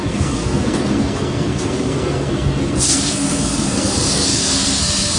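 Tangara double-deck electric train pulling out, its carriages rolling past with a steady rumble. About three seconds in there is a brief hiss, then a steady high hiss.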